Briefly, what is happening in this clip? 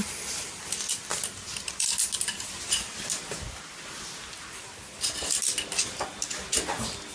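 A pen being batted around by kittens, clicking and scraping irregularly on a tiled floor, with short rustling scrapes in between.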